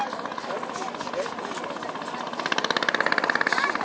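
Background voices of people talking, not directed at the microphone. A little past halfway a loud, rapid buzzing rattle sounds for just over a second; its source is not shown.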